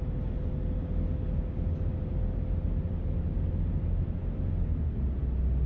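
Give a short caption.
Interior running noise of a Northern Class 195 diesel multiple unit at speed: a loud, steady low rumble with a hum of engine and transmission tones.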